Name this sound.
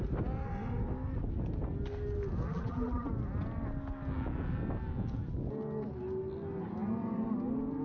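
cattle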